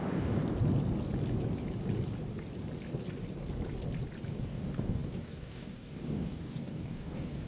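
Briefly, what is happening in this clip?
Thunderstorm.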